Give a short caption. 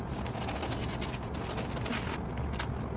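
Gift-wrapping paper being handled and folded around a small present, with a few soft crinkles and clicks, over a steady low hum.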